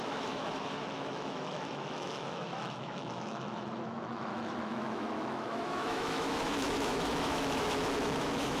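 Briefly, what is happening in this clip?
A pack of SK Modified race cars running at racing speed around the oval, several engines at once.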